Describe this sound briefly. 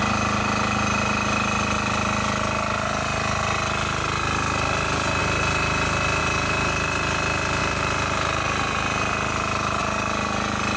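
Lutian LTD5900E diesel generator's 7 hp single-cylinder engine running steadily at constant speed, a continuous hum with a steady whine on top.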